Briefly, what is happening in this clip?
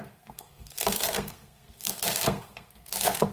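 Chef's knife slicing Cheongyang chili peppers on a bamboo cutting board.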